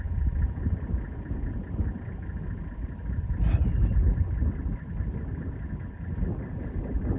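Wind buffeting the microphone outdoors: a loud, uneven low rumble that swells in a stronger gust about four seconds in.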